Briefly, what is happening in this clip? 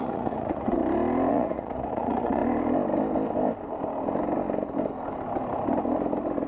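KTM 300 XC-W's two-stroke single-cylinder engine running under load as the dirt bike climbs a steep trail, its revs dropping and picking up again several times.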